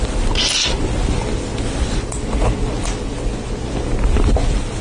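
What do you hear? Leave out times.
Small LEGO Technic plastic parts being handled and fitted together by hand, an axle pushed into a lift-arm assembly, with a couple of sharp plastic clicks and short rustles.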